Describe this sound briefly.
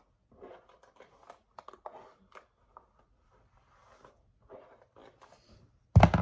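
Close-up rustling and crackling of hair and a satin sleeve being handled as the hair is pulled back and tied up, in scattered short bursts.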